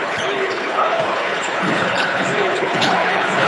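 Arena crowd murmuring, with a basketball being dribbled on a hardwood court.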